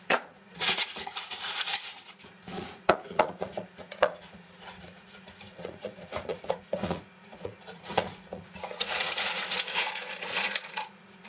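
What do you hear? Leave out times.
Small plywood storage bins knocked and set down on a wooden bench, with a load of screws rattling and clinking inside one bin in three longer rattles. A faint steady hum runs underneath.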